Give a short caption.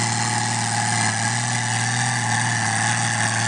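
Antique tractor engine running steadily.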